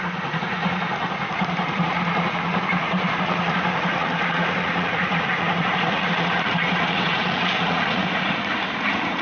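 Steam locomotive with its train passing at a distance, wheels clicking over the rail joints and growing louder to about seven and a half seconds in, then easing off. A steady low hum runs underneath.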